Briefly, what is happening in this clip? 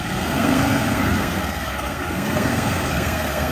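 A 4WD ute's engine pulling through deep muddy ruts.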